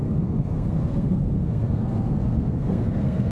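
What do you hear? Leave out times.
Vespa GTV 300 scooter's single-cylinder engine running at a steady cruise, mixed with constant wind rush on the microphone while riding.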